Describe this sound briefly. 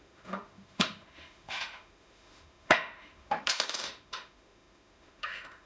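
A hand screwdriver and small metal fasteners clicking and clinking against the desk frame as the fasteners are screwed in during flat-pack desk assembly: irregular clicks, a few of them sharper than the rest.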